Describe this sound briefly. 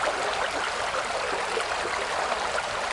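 Steady rushing noise of running water. Faint high bird chirps come through it in three brief clusters.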